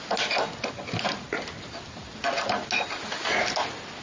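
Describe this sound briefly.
Metal clanks and clicks of a three-jaw bearing puller and wrench being worked on the drum shaft of a Miele washing machine, as a stubborn bearing race is forced off the axle.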